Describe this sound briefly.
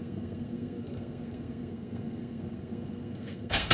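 Cue lathe motor running with a cutting tool taking repeated passes into a maple cue handle.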